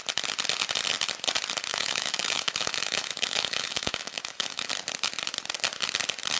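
Ground fountain firework crackling: after a sharp pop at the start, a dense run of many small rapid crackles as it sprays sparks.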